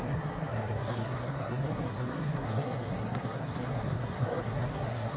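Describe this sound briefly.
A heavy engine running steadily at a low idle-like hum, with a few faint light knocks over it.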